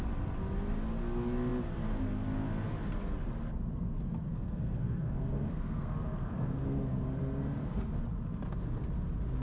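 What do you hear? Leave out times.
Subaru BRZ's 2.0-litre flat-four engine heard from inside the cabin, its pitch climbing and dropping back again and again as the car is driven hard along a winding road. Steady road and wind noise runs underneath.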